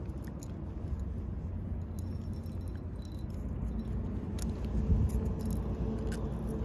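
A few light metallic clicks and rattles from a metal fish lip grip holding a yellowfin seabream, over a steady low rumble.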